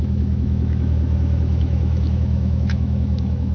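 2009 Chevrolet Corvette's 6.2-litre LS3 V8 idling steadily, with one faint click about two and a half seconds in.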